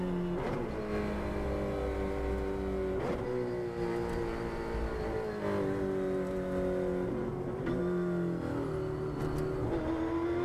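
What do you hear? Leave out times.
Holden Torana race car's V8 engine heard from inside the cabin, running hard at high revs.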